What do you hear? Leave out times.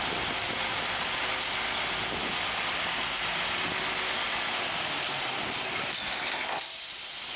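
Diesel engine of a 1992 Mack MR front-load garbage truck running steadily as the truck manoeuvres.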